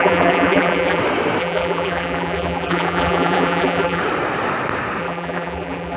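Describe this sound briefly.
Small sea waves washing in among shoreline rocks and breaking against them, swelling and ebbing.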